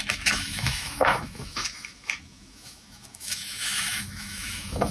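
Pages of a picture book being turned by hand: faint paper rustling and flapping with a few sharp ticks, the loudest about a second in, and a couple of soft low thumps near the end.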